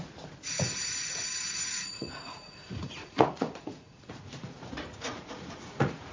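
Electric doorbell ringing once, a steady metallic ring about a second and a half long. Then a few sharp thumps and bumps, the loudest about three seconds in.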